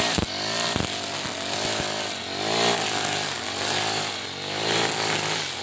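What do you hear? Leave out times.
iPower EH40 backpack brush cutter, a 40cc four-stroke engine, running under load as its nylon trimmer line whirs through grass and weeds. The note rises and falls over and over with each swing.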